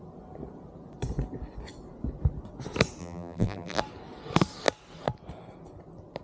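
Irregular sharp clicks and knocks of hands handling the camera as it is reached for and picked up, over a low steady room hum. The recording then cuts off abruptly near the end.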